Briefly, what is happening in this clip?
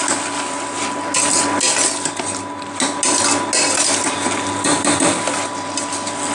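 A perforated stainless-steel skimmer stirring and scraping a thick masala of meat, tomato and herbs in a stainless-steel pot: irregular metal-on-metal clinks and scrapes over a soft sizzle.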